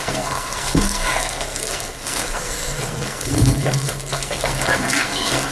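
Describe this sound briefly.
Soft, wet eating sounds of Samyang spicy instant noodles being lifted with plastic-gloved hands, slurped and chewed.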